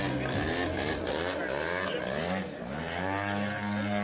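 Radio-controlled model aerobatic plane's engine and propeller, the pitch rising and falling with the throttle for about three seconds, then holding a steady drone.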